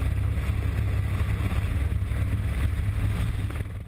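Icebreaker under way: a steady low rumble with wind buffeting the microphone, cutting off suddenly near the end.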